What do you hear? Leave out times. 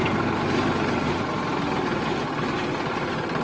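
Sonalika DI 745 tractor's diesel engine running steadily while driving, heard close up from the driver's seat.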